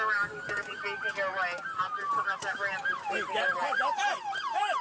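Several police car sirens sounding together. One holds a slow wail that falls gently in pitch. A faster warbling pattern runs over it. About three seconds in, the sirens switch to a rapid yelp of about four sweeps a second.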